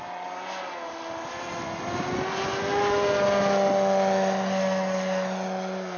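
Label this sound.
RC airplane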